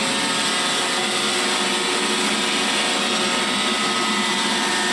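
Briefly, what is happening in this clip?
iRobot Roomba 975 robot vacuum running on a hard laminate floor: a steady motor hum and whine made of several steady tones over a noisy rush.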